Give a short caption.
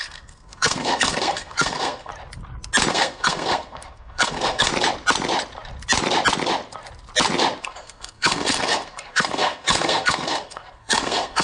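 Pistol fire.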